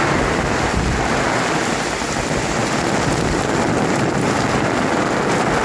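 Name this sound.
rain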